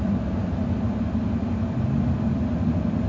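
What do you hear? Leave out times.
Steady low hum of a Mercedes S500 (222-series S-Class) running at idle, heard from inside the cabin.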